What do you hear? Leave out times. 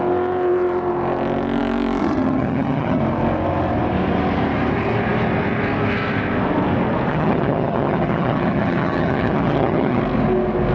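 Race trucks' engines running hard as a field laps an oval.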